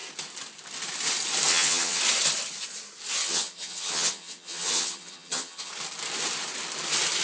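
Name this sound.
wrapping paper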